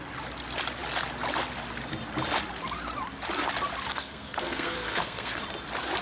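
Water splashing and sloshing as a mesh hand net is worked through the water and lifted out, with several sharp slaps of water, the loudest about a second in and about five seconds in.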